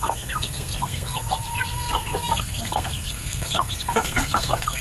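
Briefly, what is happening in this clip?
Flock of chickens and chicks clucking and calling as they feed, with many short scattered ticks mixed in.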